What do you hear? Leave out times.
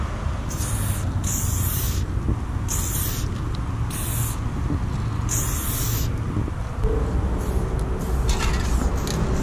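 Aerosol spray paint can hissing in bursts.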